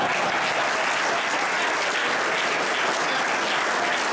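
Audience applauding steadily after a recited poem.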